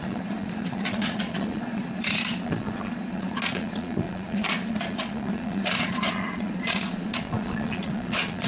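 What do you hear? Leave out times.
Small knife cutting young green bananas into chunks by hand: irregular sharp clicks and snaps of the blade through the firm flesh, over a steady low hum.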